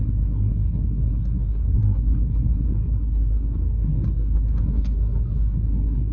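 Steady low rumble of a car heard from inside its cabin, with a few faint clicks and rattles over it.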